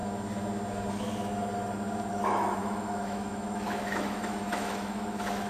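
Electric motor of a Milford 410 impact riveting machine running, spinning its belt-driven flywheel with a steady hum. A few knocks sound over it, the loudest about two seconds in.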